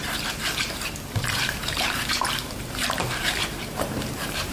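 Chopsticks stirring flour into brown-sugar water in a large ceramic bowl: soft, wet swishing strokes of thickening batter, repeated a few times a second, while more flour is poured in.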